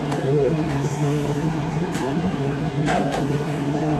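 A steady low hum runs throughout, with several light clicks and taps over it.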